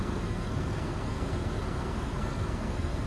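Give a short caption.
Helicopter's turbine engine and main rotor running steadily in flight, heard from inside the cabin: a loud, even rushing noise with faint steady whines on top.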